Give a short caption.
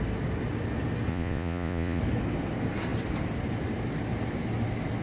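A KRL Commuter Line electric train running along the platform, its wheels rumbling steadily on the rails.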